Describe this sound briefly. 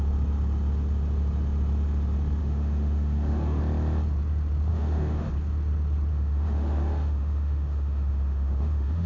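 Benelli TNT 125's single-cylinder four-stroke engine running under way.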